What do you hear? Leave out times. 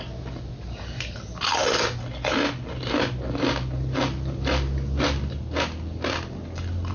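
Close-miked mouth sounds of a person chewing food.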